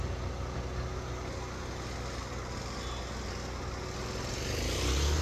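A small engine running steadily, a low even hum under a haze of outdoor noise, with a louder rush of noise about four and a half seconds in.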